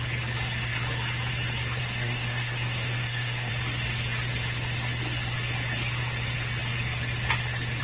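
Lampworking bench torch burning with a steady hiss, over a constant low hum. A short sharp click sounds near the end.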